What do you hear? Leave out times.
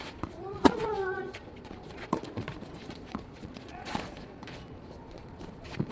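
Tennis rally.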